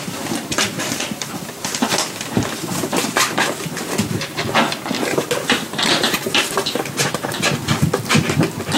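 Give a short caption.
Kittens scrambling over a fabric backpack and around newspapers: faint, irregular rustling, scratching and light patter.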